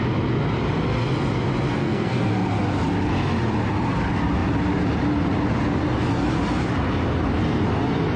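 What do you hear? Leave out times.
A field of DIRTcar UMP Modified race cars' V8 engines running around a dirt oval, a continuous loud engine sound that swells several times as cars come by.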